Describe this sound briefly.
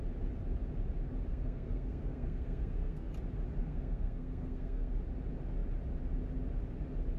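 Steady in-cab drone of a 1-ton truck cruising at highway speed: engine and drivetrain hum with one constant low tone, under tyre and wind noise from the road.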